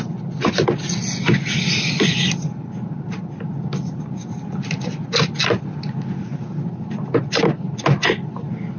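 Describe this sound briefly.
Handling sounds at a workbench: scattered small clicks and knocks from a grease tub's lid and rifle parts, over a steady low hum.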